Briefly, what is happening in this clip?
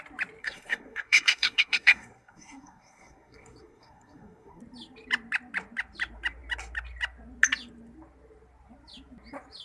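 Caged black francolin giving two runs of rapid, sharp clicking call notes.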